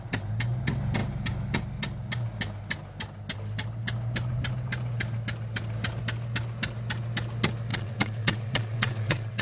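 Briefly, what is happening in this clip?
Arrow C-96 single-cylinder gas engine running a National 160 oil-well pumping unit, firing with a quick, even beat of exhaust pops over a low hum.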